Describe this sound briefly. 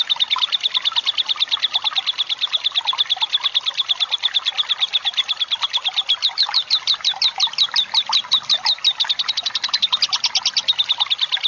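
Fighter lovebird singing its long 'ngekek'.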